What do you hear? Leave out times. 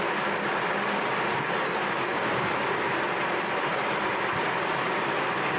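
Short high-pitched beeps from the keypad of a DeepJoint T200 battery strapping tool as its buttons are pressed, eight in all at irregular spacing, over a steady hiss.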